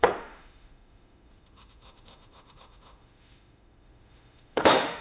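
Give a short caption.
Factory machinery: a sharp metallic-sounding knock, a patch of faint rapid ticking.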